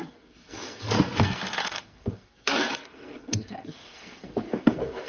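Goat grain being scooped from a plastic feed barrel and poured, with knocks and clatter of the plastic containers and short rushes of falling feed.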